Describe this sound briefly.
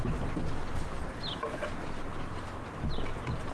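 Wooden 2x4 boards knocking and clunking as they are handled and set down across a wooden frame.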